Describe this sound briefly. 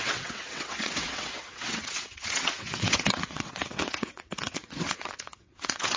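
Small plastic bags of diamond-painting drills crinkling as they are handled and sorted, in a string of separate rustling bursts with short pauses between them.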